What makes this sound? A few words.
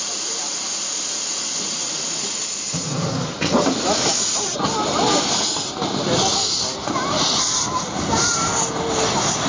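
steam locomotive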